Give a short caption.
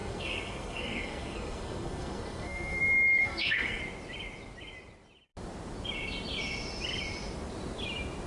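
Small birds chirping in short repeated bursts over a steady outdoor hiss.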